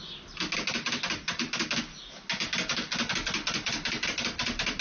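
A hand ratchet being worked, clicking rapidly at about eight clicks a second in two long runs with a short break about two seconds in.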